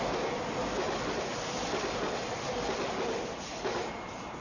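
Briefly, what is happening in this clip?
Tokyu Den-en-toshi Line electric commuter train running through the station at speed without stopping: a loud rush of wheels on rail and passing cars.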